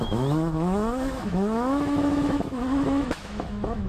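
Renault Clio S1600 rally car's 1.6-litre four-cylinder engine accelerating hard, its revs climbing and then dropping sharply at each quick upshift. A single sharp crack comes a little past three seconds in.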